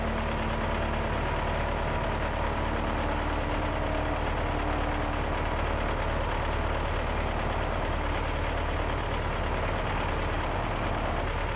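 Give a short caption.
Tractor engine running steadily while hitched to a SWAN AGRO rotary tiller (soil cutter).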